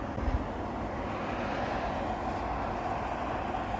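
Steady, even background noise of a large shop floor: a constant hiss and hum with no distinct events.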